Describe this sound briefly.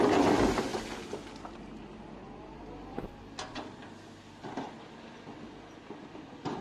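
A bucketload of dirt and rocks dumped from a Kobelco EC220E excavator into the steel body of a Mahindra Blazo truck.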